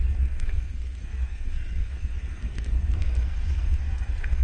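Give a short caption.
Low, uneven rumble of a lifted Chevrolet Avalanche on mud-terrain tyres driving through deep snow, with wind buffeting the microphone mounted low on the truck's side.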